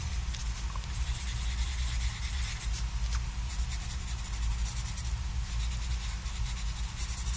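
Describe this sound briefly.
Coloured pencil scratching on sketchbook paper in quick back-and-forth shading strokes.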